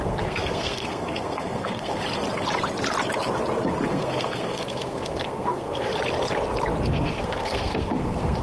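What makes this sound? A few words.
kayak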